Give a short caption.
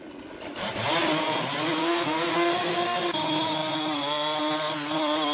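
Husqvarna two-stroke chainsaw running at high revs as it cuts through a large log.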